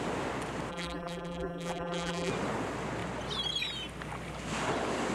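Sea waves washing onto a shore in an even, swelling rush, with a few short bird calls over it; it cuts off abruptly at the end.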